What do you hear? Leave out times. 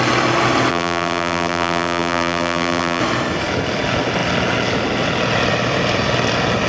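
Tractor engines running steadily under load with a tractor-drawn forage harvester picking up grass for silage.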